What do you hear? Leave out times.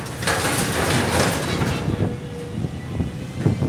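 Wind buffeting the microphone over city street noise, with a faint steady hum that comes and goes.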